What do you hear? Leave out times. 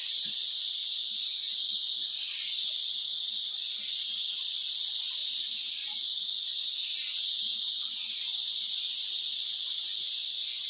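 Steady, high-pitched chorus of rainforest insects, unbroken and even in level.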